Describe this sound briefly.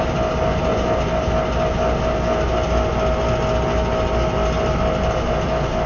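Steady drone of boiler-room machinery: a constant hum with a held mid-pitched tone over a low rumble.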